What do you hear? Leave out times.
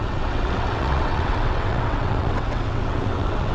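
Steady road-vehicle noise: engines humming and tyres running on the road, without a break.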